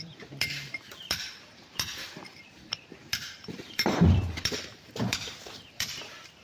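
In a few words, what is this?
hammer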